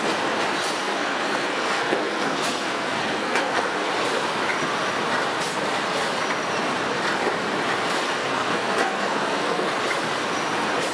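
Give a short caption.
Automatic woven-bag filling and sewing machinery running steadily, a dense mechanical din and hiss with sharp clicks and clacks at irregular moments.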